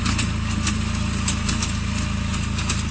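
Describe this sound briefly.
Captain 280 4WD mini tractor's engine running steadily under load as it pulls a 30-blade rotavator through the soil, with scattered light ticks. It grows gradually fainter as the tractor moves away.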